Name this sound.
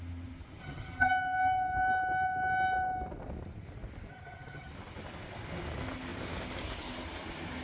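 train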